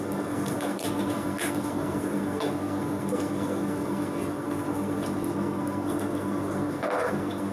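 Cats moving around a glass vase lying on a foam floor mat: a few small clicks and taps, then one brief louder rustle near the end, over a steady electrical hum.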